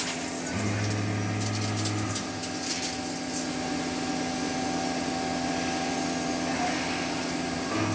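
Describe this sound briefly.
Round-insert milling cutter rough-milling a steel block on a 5-axis CNC machine.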